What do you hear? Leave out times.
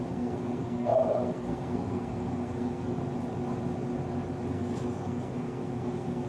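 A steady electric hum, as of a small motor running.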